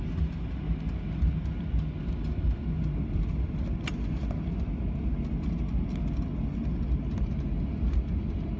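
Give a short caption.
Cabin noise of a Boeing 737-800 taxiing: a steady low rumble from its CFM56-7B engines at taxi power and the gear rolling along the taxiway.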